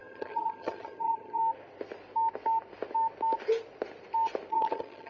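Mobile phone keypad beeping as its buttons are pressed: short beeps, all on the same pitch, at an uneven pace, with faint clicks between them.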